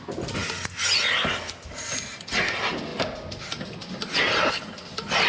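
DeLaval milking unit's teat cups hissing in short bursts, about four of them, as air rushes into the vacuum while the cups are put onto a cow's teats, over the steady hum of the milking system.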